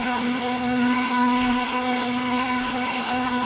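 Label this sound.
welding arc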